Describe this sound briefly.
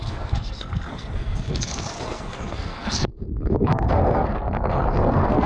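Ocean water splashing against a waterproof camera held at the surface while surfing, with wind on the microphone.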